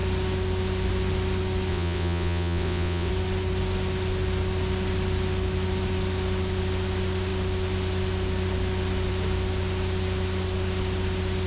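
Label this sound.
hum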